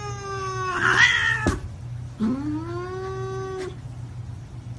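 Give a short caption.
A cat meowing.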